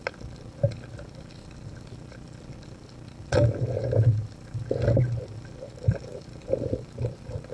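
Underwater, a rubber-powered pole spear is released with one sharp crack about three seconds in, followed by low rumbling and scattered knocks from the spear and the diver's movement. Faint ticks sound throughout.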